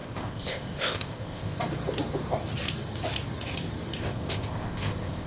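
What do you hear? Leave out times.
Red Y-peeler scraping strips of skin off a papaya.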